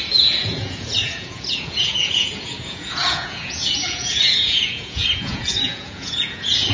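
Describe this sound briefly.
Small birds chirping on and off.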